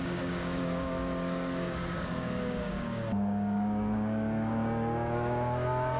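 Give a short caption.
BMW E46 M3 wagon race car's engine heard from inside the car on track, pulling hard with its pitch climbing steadily.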